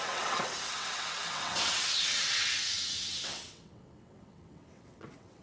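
Hypertherm Powermax 30 XP plasma cutter cutting sheet metal: a loud, steady hiss of the arc and air. It grows louder near two seconds in, then cuts off abruptly about three and a half seconds in as the cut ends.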